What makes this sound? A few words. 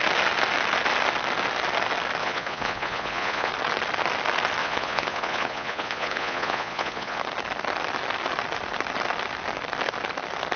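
rain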